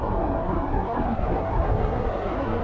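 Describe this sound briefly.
Steady blizzard wind blowing and buffeting the microphone, an even low rush with no distinct events.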